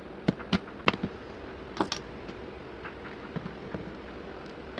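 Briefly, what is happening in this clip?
Plastic opening pick working around the edge of a Vivo Y93 smartphone's back casing: scattered sharp plastic clicks and ticks at irregular intervals as the cover is pried loose, over a faint steady hum.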